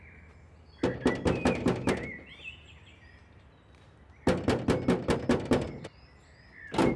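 Hand knocking on a painted metal door: two quick runs of about eight knocks each, then one single harder knock near the end.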